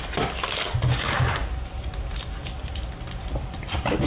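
Card packaging being handled and opened off-picture: a sharp click, then about half a second of crinkling and rustling, then a few faint ticks.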